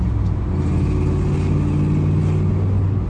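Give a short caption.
The 1981 Dodge Ram D-150's 360 cubic-inch V8 running steadily as the truck drives, heard from inside the cab.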